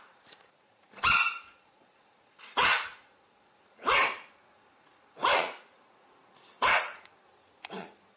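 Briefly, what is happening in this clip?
A dog barking repeatedly, with clean silence between barks.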